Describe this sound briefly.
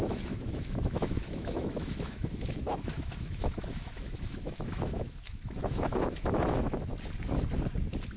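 Wind blowing on the microphone.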